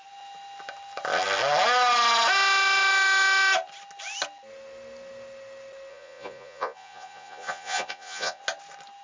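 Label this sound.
drill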